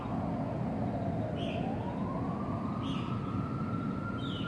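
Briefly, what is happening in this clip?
A siren wailing over a steady low rumble.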